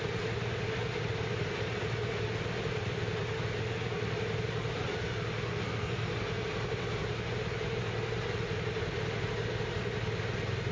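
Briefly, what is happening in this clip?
Motorcycle engines running steadily at low revs as the bikes roll slowly in single file. The rider's Honda CB1300 inline-four and the bike ahead sound inside an enclosed train carriage.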